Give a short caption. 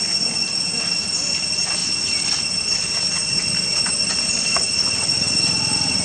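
Outdoor ambience: a steady, high-pitched insect drone holds one pitch throughout over a low rumble.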